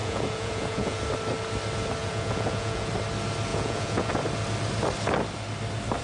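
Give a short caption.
Bayliner motorboat's engine running steadily under way while towing a wakesurfer, over rushing wake water and wind on the microphone, with a few brief sharp knocks.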